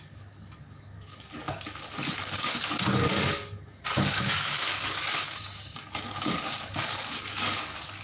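Plastic packaging rustling and crinkling as it is handled, loudest in a burst about two and a half seconds in, then going on in irregular bursts.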